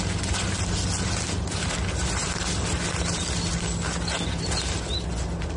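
Footsteps on a bank of dry grass and fallen leaves, irregular soft crunches, over a steady low hum.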